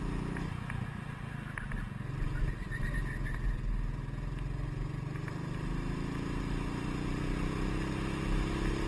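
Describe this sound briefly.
Go-kart engine heard from an onboard camera on the kart, its pitch climbing steadily as it accelerates along the straights and dropping off abruptly several times as the driver lifts off for corners.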